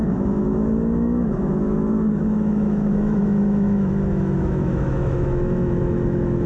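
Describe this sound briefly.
Racing engine running hard at a steady loudness, its pitch climbing and falling again and again as the vehicle accelerates and slows on a race track.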